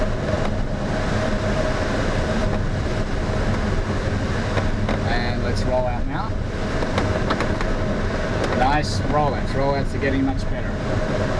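Steady rush of airflow in the cockpit of an ASK 21 glider in flight, with a thin steady tone underneath. Voices talk briefly around the middle and again near the end.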